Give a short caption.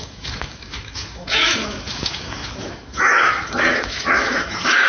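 Five-week-old bull-breed cross puppies barking and yipping in short bursts as they play-fight.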